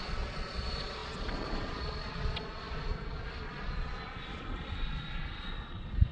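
Electric ducted fan of a 90 mm RC F-18 jet on 12S, whining steadily at part throttle on its landing approach; the pitch eases down a little about four seconds in. A low rumble runs underneath, and there are a couple of low thumps near the end.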